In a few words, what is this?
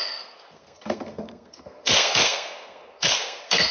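gunshots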